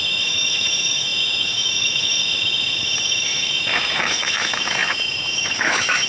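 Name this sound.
insects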